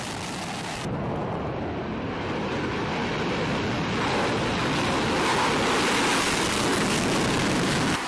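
F-16 fighter jets taking off and climbing out on afterburner, heard as a steady rushing jet noise. The noise steps up abruptly about a second in and drops back near the end.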